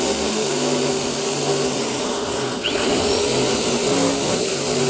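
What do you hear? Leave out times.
DJJ32 electric sheet metal shear running steadily under load as its blades cut through a galvanized iron sheet.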